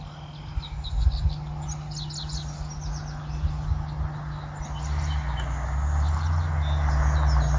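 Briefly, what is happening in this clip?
Birds chirping in short repeated bursts over a low wind rumble on the microphone.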